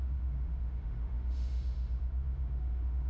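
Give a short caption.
Motor coach's diesel engine and road noise heard from the driver's seat while cruising on the highway.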